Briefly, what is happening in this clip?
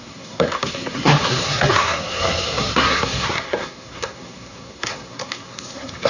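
Stainless steel grounds cup of an OXO Brew conical burr coffee grinder being handled and pushed into the grinder's base.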